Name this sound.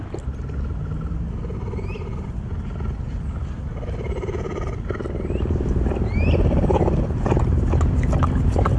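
cougar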